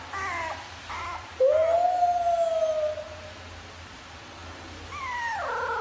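French bulldog puppy whining: a few short whines at the start, then one long, steady high call about one and a half seconds in, and a long call falling in pitch near the end.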